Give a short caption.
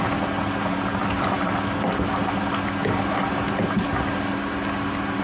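Vegetables in coconut-milk broth simmering in a stainless-steel pot on an induction hob, over a steady hum. Scattered clicks and scrapes come from a wooden spoon stirring against the pot.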